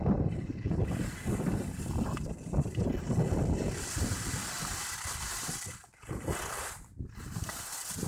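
Wind buffeting the microphone of a skier moving downhill, a steady rumble, mixed with the hiss and scrape of skis on hard, wind-packed snow that is strongest in the middle. The noise drops away briefly a few times near the end.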